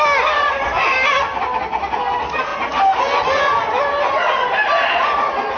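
A flock of chickens clucking and calling over one another, with roosters among them crowing.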